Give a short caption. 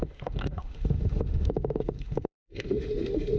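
Underwater sound picked up by a submerged camera: a loud, steady, muffled rush of water with a constant low hum.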